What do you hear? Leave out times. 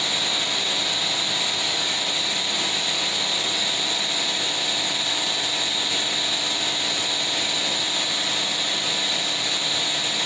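Extrusion blow molding machine running: a steady mechanical hum with several steady tones over a high hiss.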